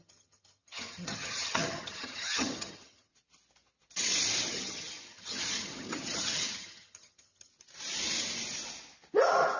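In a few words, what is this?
dog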